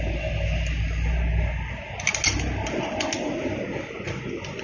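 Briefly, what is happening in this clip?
Scattered sharp metallic clicks and clinks of rope-rescue hardware, such as carabiners and rope devices, being handled and clipped on a harness.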